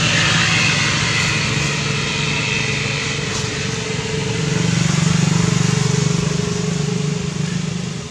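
Steady low engine drone from an unseen motor, swelling around the middle and dropping away near the end, over a high hiss.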